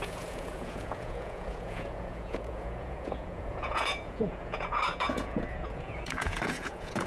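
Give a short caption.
A few sharp clinks and knocks of a metal baking tray and utensils being handled over a quiet outdoor background.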